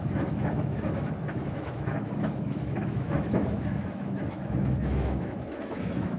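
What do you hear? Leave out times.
Bus engine running steadily while the bus drives along a highway, heard inside the driver's cab as a constant drone over road noise and small rattles.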